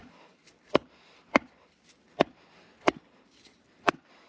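Condor Lobo machete being batoned through a spruce log: a wooden baton knocks on the blade's spine about seven times, sharp wooden strikes a little under a second apart, driving the blade down to split the wood.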